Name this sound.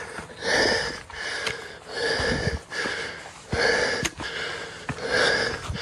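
breathing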